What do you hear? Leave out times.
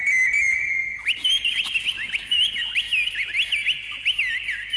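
Pan flute (Romanian nai) playing alone in a high register.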